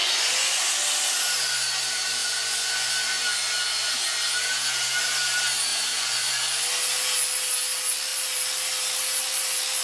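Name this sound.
angle grinder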